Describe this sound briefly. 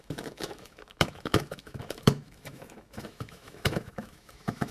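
A shrink-wrapped cardboard shipping case being opened with a box cutter: plastic wrap crinkling and tearing, cardboard rustling, and a run of sharp clicks and knocks as the box is handled and its flaps pulled open.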